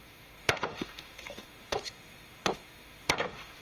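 Large handmade chopper knife blade chopping into a small-diameter dry hardwood branch laid on a wooden block: a series of sharp woody chops, roughly one a second, the last the loudest.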